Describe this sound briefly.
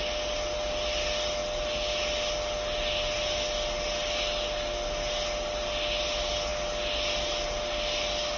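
Hot air rework station blowing onto a USB flash drive's controller chip, with an extraction fan running.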